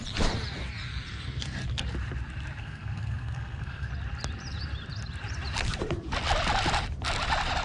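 A steady low rumble with a few sharp clicks, then from about six seconds in a steady splashing of water as a hooked bass is brought up to the boat.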